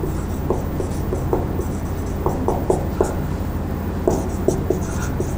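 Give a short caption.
Marker pen writing on a whiteboard: a faint run of short strokes and taps as the letters are written, over a low steady hum.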